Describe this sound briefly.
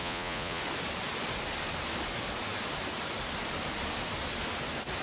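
Loud, steady rush of cascading water in a mountain stream: an even hiss with no rhythm or pauses.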